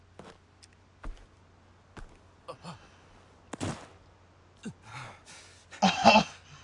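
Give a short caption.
Shocked gasps and sighs from two people breathing hard behind their hands.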